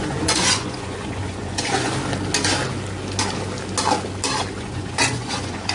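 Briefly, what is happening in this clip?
A metal spatula scrapes and knocks against a metal pot while stirring a chicken and potato curry as it fries, with a sizzle underneath.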